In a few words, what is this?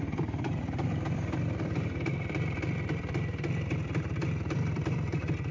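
motorcycle engine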